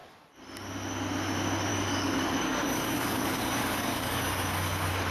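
Heavy vehicle running close by on a city street: a steady low hum with a thin high squeal over it, starting just under a second in.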